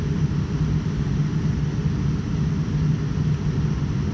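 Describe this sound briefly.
Steady low rumble and hum inside the cabin of a Boeing 787-9 airliner taxiing on the ground, its engines at low taxi power, with no rise in level.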